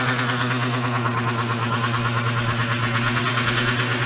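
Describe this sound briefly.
Rovan 71cc two-stroke engine in a large-scale RC buggy idling steadily at an even pitch while its carburetor is being tuned with a screwdriver.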